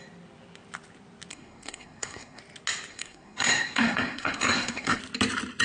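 Metal fork clinking and tapping against a small glass bowl while mashing banana: a few scattered light taps at first, then quick, louder clinks from a little past halfway.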